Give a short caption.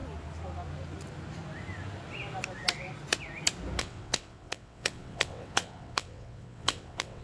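A metal spoon chopping diced ripe avocado in a bowl, its edge knocking against the bottom of the bowl with sharp clicks.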